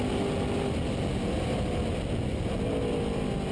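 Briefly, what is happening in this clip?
Onboard sound of a vintage Lola sports-racing car's engine at race pace, its note climbing through the revs and dropping back again and again as the driver accelerates, shifts and brakes through the corners. A steady rush of noise runs underneath.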